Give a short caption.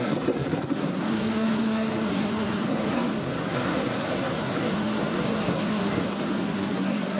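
A 1970s fiberglass jet boat's engine running steadily under way.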